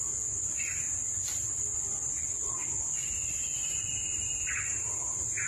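A steady high-pitched insect drone with a few short bird chirps and a held whistle-like call over it, and a single sharp click about a second in.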